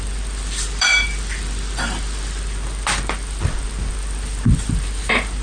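A sharp clink with a short ringing tail about half a second in, then a few light knocks, a dull thump and a last click, as a cat gets out of a plastic basket onto a wooden floor.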